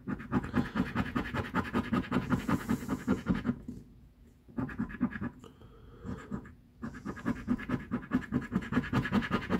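Coin scraping the scratch-off coating from a paper lottery scratcher in quick, repeated strokes, stopping briefly twice midway.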